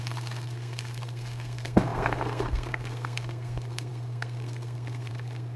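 Reformed gym chalk crushed by hand: a sharp crunch about one and a half seconds in as a chunk breaks, then about a second of gritty crumbling, with scattered small cracks before and after. A steady low hum runs underneath.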